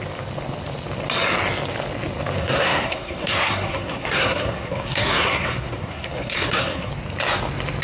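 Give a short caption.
A pot of thick cream stew bubbling at a simmer.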